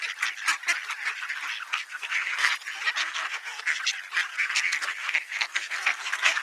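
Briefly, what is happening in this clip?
A large flock of mallard ducks calling all at once: a continuous jumble of overlapping quacks and chatter with no break.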